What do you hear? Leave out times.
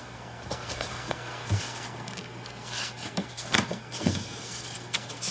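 Scattered clicks, knocks and rattles of plastic scooter parts being handled, as the push-in plugs are pressed back into the mobility scooter's body panel during reassembly.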